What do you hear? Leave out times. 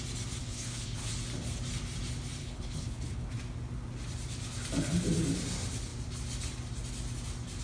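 Felt-tip marker rubbing across paper in repeated colouring strokes, a scratchy hiss that comes and goes.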